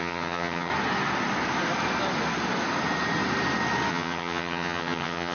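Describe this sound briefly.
Steady, even wash of heavy road traffic heard from above: many slow-moving cars, minibuses and buses blending into one continuous noise.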